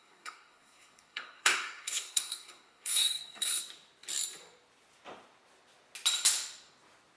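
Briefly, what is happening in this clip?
Hand ratchet wrench clicking in several short bursts of quick, ringing clicks with pauses between, as it turns an E14 Torx socket to loosen the alternator's mounting bolts.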